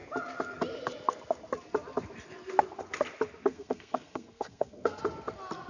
Soundscapes > Urban
Teufelsberg hollow frame
knocking my knuckles on the frame of one of the Teufelsberg domes in a rhythmic manner
dome, germany, hollow, knock, knocking, knuckles